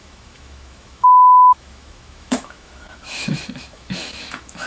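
Censor bleep: a single steady high beep about half a second long, dubbed over the sound track with the other sound cut out beneath it. A sharp click follows, then a few short rustles.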